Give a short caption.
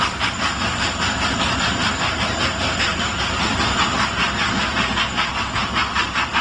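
A train running steadily, with a fast, even rhythmic beat over a continuous hiss.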